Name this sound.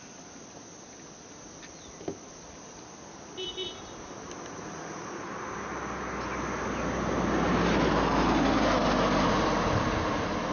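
vehicle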